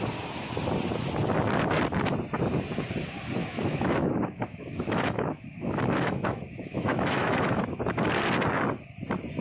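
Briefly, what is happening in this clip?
Cyclone storm wind gusting hard against the microphone, rising and falling in surges, with rough sea surf underneath.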